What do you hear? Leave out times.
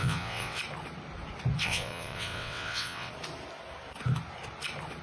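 Close-up eating of whole raw tomatoes.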